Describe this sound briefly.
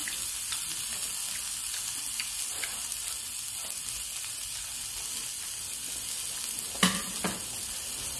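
Pieces of black pork sizzling steadily on a round grill pan.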